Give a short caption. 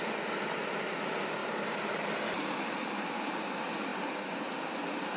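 MV-22B Osprey tiltrotor turbine engines running steadily on the flight line, a loud, even rush of turbine noise.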